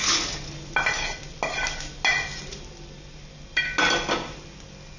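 Metal spoon scraping fried peanuts and curry leaves out of a steel pan into a wok of puffed rice, knocking against the pan five times with sharp ringing clacks, the last two in quick succession.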